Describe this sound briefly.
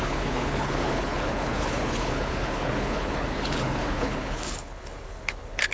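Steady low hum of the passing cruise ship Brilliance of the Seas.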